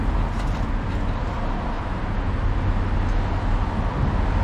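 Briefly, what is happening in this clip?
Steady city traffic noise: an even low rumble with no distinct events.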